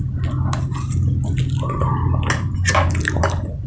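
A person chewing a mouthful of soft Maggi noodles, with faint wet mouth smacks and clicks that come most thickly about three seconds in.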